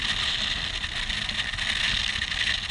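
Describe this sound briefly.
Wind rushing over the microphone of a motorcycle rider's helmet camera, with a low rumble from the motorcycle underneath.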